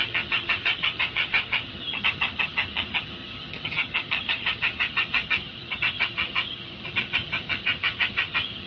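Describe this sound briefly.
Great blue heron nestlings giving their begging chatter.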